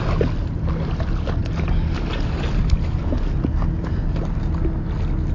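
Hooked yellowtail kingfish splashing and thrashing at the surface right against the seawall, a run of short sharp splashes over steady water and wind noise.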